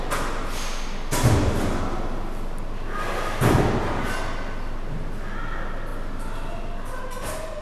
Sports hall setting up for lunch
UK, 8 March 2011, ~11:00